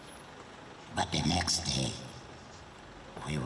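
Speech: a voice speaking in two short stretches, about a second in and again near the end, over a steady low background rumble.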